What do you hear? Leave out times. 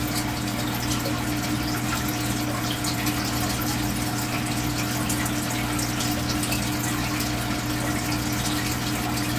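Fish tank running: a steady trickle of water with a low, even hum from its filter or pump.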